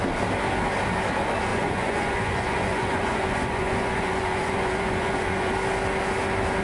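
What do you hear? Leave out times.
JNR 115 series electric multiple unit running along the line, heard from on board: steady rail and running noise.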